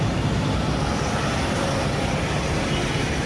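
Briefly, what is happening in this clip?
Street traffic noise.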